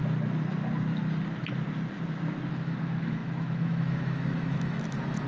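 Steady low background hum with faint hiss, and one brief click a little under one and a half seconds in.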